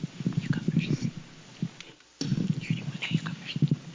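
Handling noise from a handheld microphone as it is carried: irregular low rumbles and soft knocks, with a brief lull about two seconds in.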